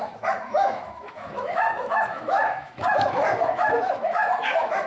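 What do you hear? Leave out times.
Several dogs barking and yapping at once in a kennel yard, a continuous din of short, overlapping barks.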